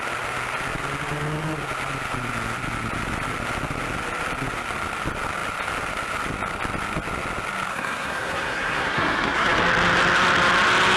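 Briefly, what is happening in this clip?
Onboard sound of a vintage twin rear-engine racing kart at speed: its engines run hard, rising and falling in pitch as the driver gets on and off the throttle through the corners, with a steady rush of air over the microphone.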